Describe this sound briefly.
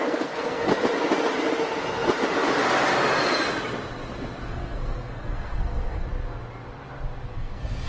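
Metra bilevel commuter train approaching and passing close by.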